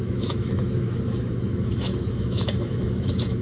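Short, irregular scratchy rustles, a few a second, as a plastic kinetic-sand extruder bottle is pressed and sand squeezes out through its nozzle, over a steady low background hum.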